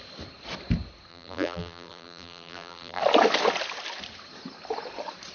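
A largemouth bass released over the side of a boat, splashing into the water about two and a half seconds in; the splash is the loudest sound. Two dull thumps come before it.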